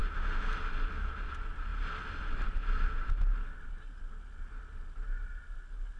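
Wind buffeting a helmet-mounted camera's microphone, with tyre noise from a mountain bike rolling down a gravel trail. It eases off after about three and a half seconds as the bike slows onto smooth tarmac.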